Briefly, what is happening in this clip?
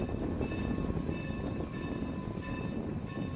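1906-built Norfolk & Western 4-8-0 steam locomotive No. 475 moving slowly in reverse, tender first, with a dense steady rumble and hiss.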